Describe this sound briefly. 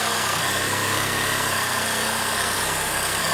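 DeWalt 12V Xtreme cordless one-handed reciprocating saw (hacksaw) with a wood blade, cutting through a 2x4 under load.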